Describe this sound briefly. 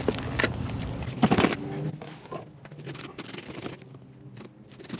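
Serrated fillet knife sawing through a grouper's collar, bone and skin.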